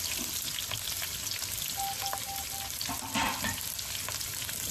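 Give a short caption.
Cashews, onion chunks and curry leaves sizzling in oil in a nonstick frying pan, with a steady hiss. A wooden spatula stirs them, knocking and scraping against the pan now and then.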